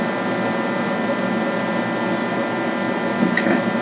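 Steady low hum with a faint hiss: background room tone, with no distinct event apart from a faint brief sound near the end.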